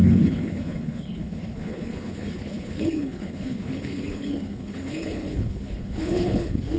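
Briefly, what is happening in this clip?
Armattan 355 tricopter's 2600kv brushless motors whining as it flies overhead, the pitch swooping up and down again and again as the throttle is punched and cut through acrobatic moves. Under it runs a steady low rumble of wind on the microphone.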